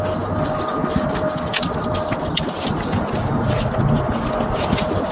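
Scattered light clicks and rustles from a dome tent being put up: its plastic clips being snapped onto the poles. One sharper click comes about two and a half seconds in, over a low rumble and a faint steady tone.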